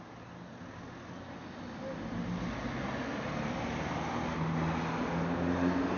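An engine running with a steady low hum, getting louder about two seconds in and staying loud, over a background of road traffic noise.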